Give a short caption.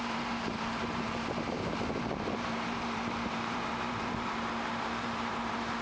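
Steady road noise of a moving motor vehicle, an even rushing hiss.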